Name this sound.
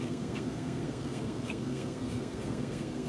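pencil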